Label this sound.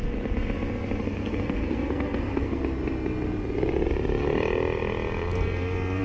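aircraft engine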